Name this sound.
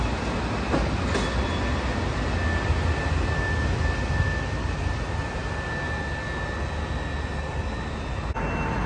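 metro train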